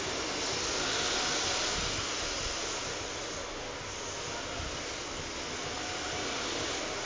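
Steady whirring hiss of rear-wheel-drive RC drift cars running on a smooth indoor track: their electric motors and their tyres sliding on the floor.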